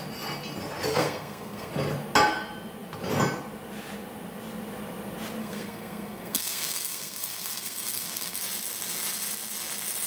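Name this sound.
welder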